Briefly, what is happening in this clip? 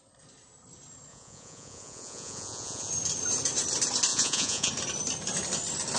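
Roadside ambience: small birds chirping in quick series over a steady low hum.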